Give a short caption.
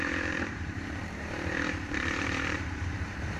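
ATV quad engine idling steadily.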